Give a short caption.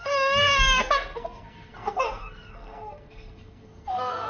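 A baby crying in two long, high wails.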